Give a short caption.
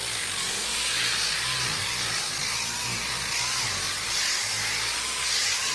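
Body filler being sanded on a car door, a continuous loud scraping.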